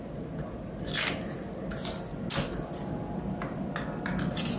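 Square sheet of origami paper rustling and crackling as fingers fold and crease it, in several short swishes with one sharper crackle about halfway through.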